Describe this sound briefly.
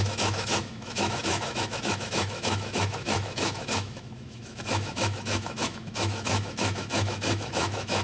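Vegetables shredded on a stainless steel box grater.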